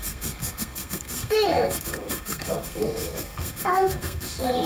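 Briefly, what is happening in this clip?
Pencil scratching on paper in quick short strokes as a child writes and colours in a workbook. A few brief, wordless murmurs from the child's voice come in between.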